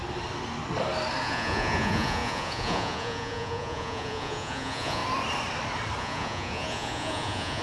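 Electric RC off-road buggy, a Tamiya Frog, with its motor and gears whining. The pitch rises and falls repeatedly as the throttle is worked.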